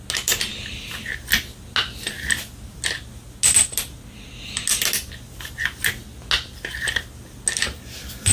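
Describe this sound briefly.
Loaded 7.62x39 brass rifle cartridges clinking against one another as they are handled and set down on a towel: a string of sharp, bright clicks, several with a short ring, between soft rustling.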